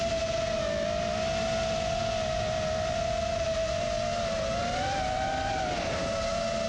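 FPV quadcopter's four brushless motors (EMAX 2207 1700KV on 6S) whining at a steady pitch, which rises briefly about five seconds in and settles back, over the rush of wind across the onboard camera's microphone.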